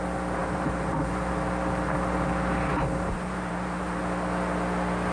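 Steady room hum with several constant low tones, with a few faint knocks and shuffles about one, two and three seconds in as people move at their benches.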